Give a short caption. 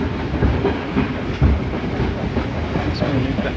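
Passenger train carriage running along the track, heard from inside a sleeper compartment: a steady rumble with frequent clattering knocks from the wheels on the rails.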